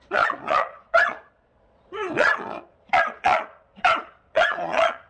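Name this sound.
dog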